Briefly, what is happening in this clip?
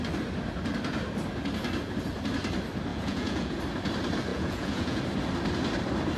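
Coal train hopper cars rolling past, a steady rumble with regular clickety-clack of wheels over rail joints and a faint wheel squeal.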